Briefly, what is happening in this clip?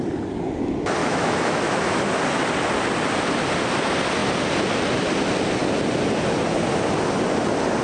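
Ocean surf breaking and washing up the beach, with wind on the microphone. Its hiss brightens and dulls abruptly a few times.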